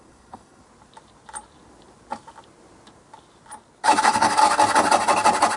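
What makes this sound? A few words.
brush scrubbing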